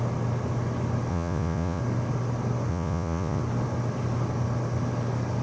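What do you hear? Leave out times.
Steady low mechanical hum under an even hiss, unchanging throughout.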